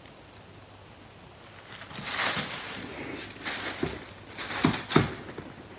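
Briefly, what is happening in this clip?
A kitten playing at a plastic bag on a wooden floor.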